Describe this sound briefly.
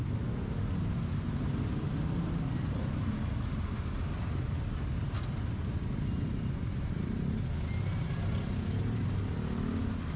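Steady busy-street traffic noise: motor vehicles running close by, with a constant low rumble.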